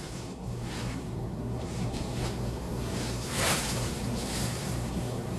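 Soft swishes of embroidery thread being pulled through cloth, with fabric rustling. There are several short strokes, the loudest about three and a half seconds in, over a faint steady hum.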